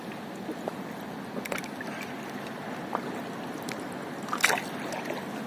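Water splashing and dripping around a stand-up paddleboard on calm sea, with short splashes from the paddle dipping in about every second and a half; the loudest comes near the end.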